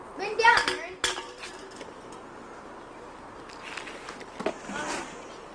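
A child's high voice calling out in short wordless bursts, with a single sharp knock about half a second in and another fainter voice sound near the end.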